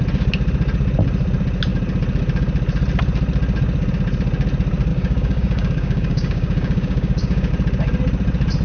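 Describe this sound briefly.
Boat's outboard motor idling steadily, a low even rumble.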